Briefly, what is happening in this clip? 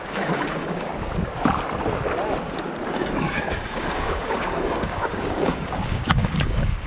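Fast river water rushing and splashing around an inflatable paddleboard running a rapid, with wind buffeting the camera microphone.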